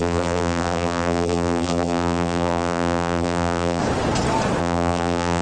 Paris, the Louvre, waiting queue
Passing the queue which lines up for the ticket counter for the museums of the Louvre, there appears a wide range of different languages amidst the waiting tongues. Language learning means, at first, listening. Lost efforts, if you try here, but a bewildering phonetic scene.